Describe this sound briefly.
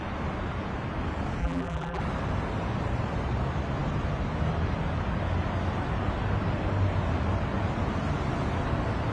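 Steady motor traffic noise.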